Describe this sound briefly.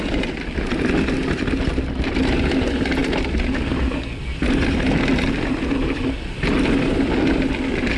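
Mountain bike on a rough dirt and gravel descent. The freehub ratchet buzzes steadily as the bike coasts, over tyre roar and rattle, and the buzz cuts out briefly a few times.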